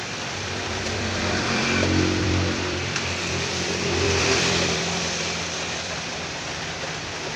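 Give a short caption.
Steady rain falling.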